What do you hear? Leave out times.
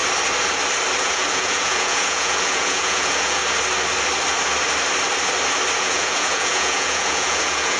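Metal lathe running with a knurling tool's wheel rolling against a spinning cast aluminium workpiece during a knurling pass; a steady, unbroken mechanical noise with a low hum under it.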